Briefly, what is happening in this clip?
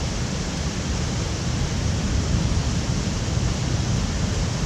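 Steady hiss of heavy rain under low rolling thunder.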